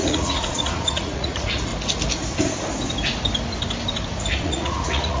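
Baby marmoset giving many short, high-pitched squeaks and chirps at an irregular pace.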